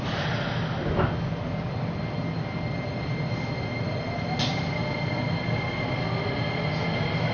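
Nagoya subway 6050 series train standing at the platform, its onboard equipment giving a steady low hum with a thin steady high tone. A sharp click comes about four and a half seconds in, and a faint rising tone begins in the last few seconds.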